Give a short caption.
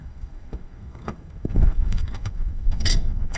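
Hydraulic trolley jack being worked under a car to let it down off its jack stand: a long run of sharp metallic clicks and rattles.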